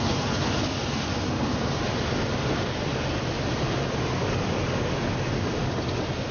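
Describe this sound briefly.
A train of empty CSX coal hopper cars rolling past, with a steady rumble of steel wheels on the rails.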